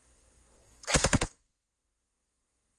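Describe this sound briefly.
Airsoft electric rifle firing four short full-auto bursts, rapid sharp cracks a few shots each, the last burst the shortest. The bursts are loud and close.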